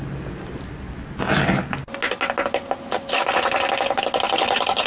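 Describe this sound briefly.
A spatula scraping and knocking against a plastic mixing bowl while stirring cake batter.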